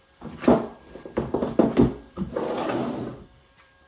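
Handling noise of a pistol being lifted out of the foam insert of a hard plastic ammo-crate case. There is a sharp plastic knock about two-thirds of a second in, a few lighter clicks, then about a second of scraping as the crate is slid across the table.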